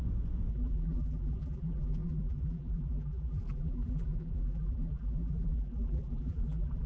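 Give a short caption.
A car driving, heard from inside the cabin: a steady low rumble of engine and tyres on the road.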